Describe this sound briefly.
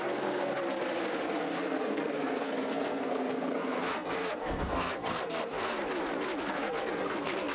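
A pack of NASCAR stock cars with V8 engines running at speed, the engines of many cars sounding together.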